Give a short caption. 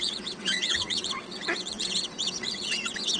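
Flock of domestic ducks calling.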